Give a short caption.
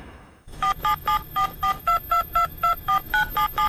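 Telephone keypad tones.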